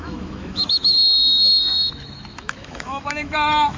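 Referee's whistle: a quick double chirp running straight into one long, steady blast of just over a second. Players shout near the end.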